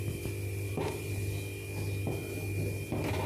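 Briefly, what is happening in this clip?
Low steady electrical hum with a few soft scrapes of a wooden spatula stirring thickening milk in a steel kadhai.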